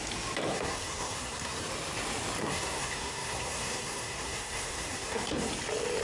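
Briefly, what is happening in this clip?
Beer running from draft tap faucets into glass pitchers with a steady foamy hiss, as the beer lines are drained before cleaning.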